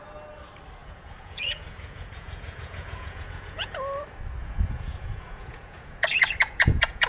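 Alexandrine parakeet giving a couple of short, separate calls, then a fast run of about six sharp, clicky calls near the end. A low rumble rises underneath in the last seconds.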